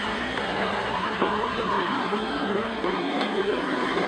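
Breville Infuser espresso machine's steam wand hissing steadily, with a low steady hum underneath, as it is purged and wiped clean after steaming milk. The hiss cuts off sharply near the end.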